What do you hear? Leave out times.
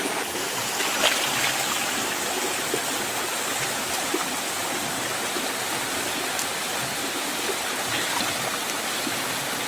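Steady rush of a shallow, rocky stream, with water splashing and sloshing now and then as a person wades and swims through it.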